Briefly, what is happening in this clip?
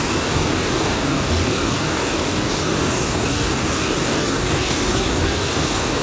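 Steady rushing noise of heavy rain falling on the water, mixed with water pouring through the dam's open spillway gates.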